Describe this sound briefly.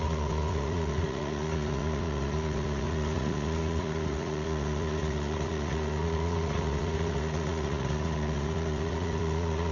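Ultralight aircraft engine running steadily with its propeller turning during a ground run-up.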